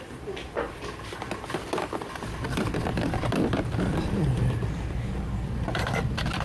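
Scattered sharp clicks and knocks of blister-packed plastic toy figures being handled on metal peg hooks, over a low rumble that starts about two and a half seconds in.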